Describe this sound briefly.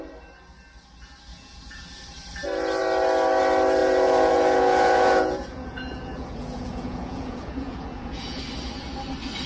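Union Pacific locomotive horn sounding the grade-crossing signal: two long blasts, a short one and a final long one, the last the loudest. Under the first three blasts the crossing's warning bell rings steadily. After the last blast the rumble of the approaching train grows louder.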